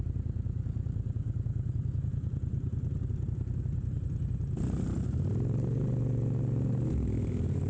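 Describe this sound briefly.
Yamaha MT-07's 689 cc parallel-twin engine, heard raw without wind noise, idling in stopped traffic.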